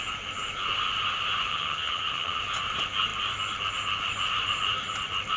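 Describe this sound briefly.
A chorus of frogs calling without a break, the calls pulsing and overlapping. A few faint scrapes of a metal spatula stirring in a steel wok come through now and then.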